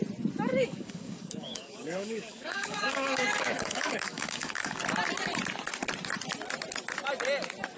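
Players' voices calling out on an open football pitch, a few single shouts at first. From about three seconds in, many voices shout over one another at once, mixed with a rapid clatter of sharp clicks.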